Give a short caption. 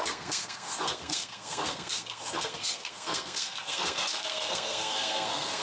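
Old stationary engine driving a circular sawmill.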